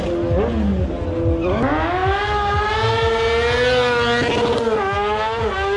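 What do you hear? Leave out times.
Drift car's engine revving hard up and down, its pitch climbing and falling several times.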